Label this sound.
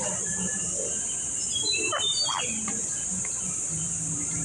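insects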